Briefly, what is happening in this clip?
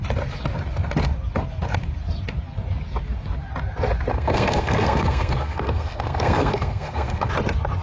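Dry palm-frond stalks knocking and scraping as they are handled, with rustling of thin vine strands being wrapped and tied around a stalk.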